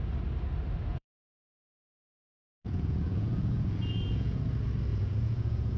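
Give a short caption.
Cars driving past one after another, engines running over road noise.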